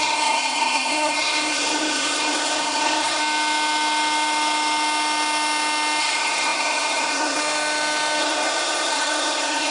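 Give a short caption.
Triton router running at full speed as it flattens a rough walnut slab on a sled jig, a loud, steady high whine.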